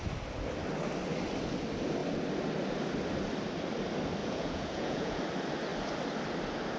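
Steady wash of the sea against the pier, mixed with wind buffeting the microphone. A brief low thump at the very start and a short sharp click near the end.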